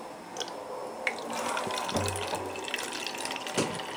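Water poured from a plastic measuring jug into the narrow neck of a plastic bottle: a thin trickle with scattered drips and splashes, growing louder about one and a half seconds in.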